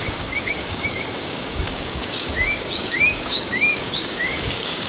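A bird chirping repeatedly over a steady hiss. First come quick paired chirps; then, about two seconds in, a run of rising chirps about every half second.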